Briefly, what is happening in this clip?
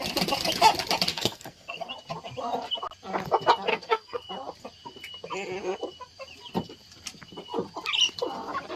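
A flock of domestic chickens clucking while they feed, with many small taps from pecking at the feed. There are two louder, noisy outbursts from the flock.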